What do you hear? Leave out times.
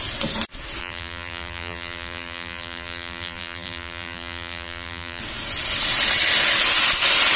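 Sliced potatoes and onions sizzling in oil in a frying pan, with a spatula scraping and tapping in the pan now and then as they are stirred.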